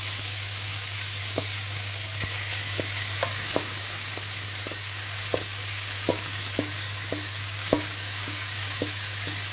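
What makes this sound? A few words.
frying meat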